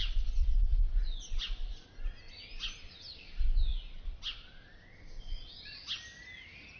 Plaza del Azulejo, Humanes de Madrid, Madrid, España - Festín sonoro de aves
Amaneciendo en Humanes de Madrid, se oyen diferentes especies de gorriones; común, moruno, molinero...también tórtola turca y estornino negro. A lo lejos se oye el rodaje del tractor de una obra y de mas lejos aun el paso de un avión, también en un primer plano aparece el ronroneo de mi gato mirando a todos los pajarillos revolotear cerca, se escucha también el aleteo de un pájaro pasando cerca con el movimiento de las alas, se pueden escuchar sus plumas en movimiento como un rasguido, todo un festín sonoro. Captura de sonido con grabadora ZOOM h1n
Comunidad de Madrid, España, 14 March 2020, 07:20